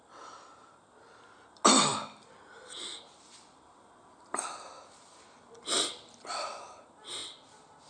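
A man breathing hard against super-hot chilli burn: a series of sharp exhales and sniffs, the loudest about two seconds in with a short falling voiced groan.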